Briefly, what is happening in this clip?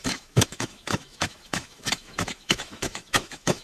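Hoe blades chopping into hard, dry soil: a few scattered strikes.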